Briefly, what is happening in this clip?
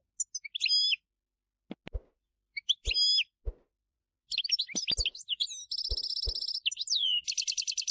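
European goldfinch singing.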